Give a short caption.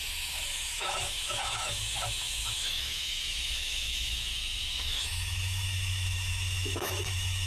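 TIG welding arc on a stainless steel tube.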